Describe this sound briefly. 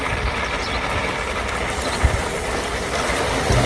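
Electric motor and gears of a ZP1001 radio-controlled crawler truck whining as it drives under load, towing a loaded trailer.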